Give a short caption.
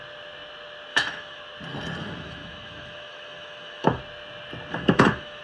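Lengths of square steel tube being set down and fitted together on a plywood workbench.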